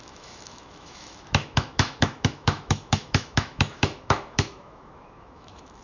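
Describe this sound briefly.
Slices of raw pork neck being pounded on a bamboo chopping board to tenderize them.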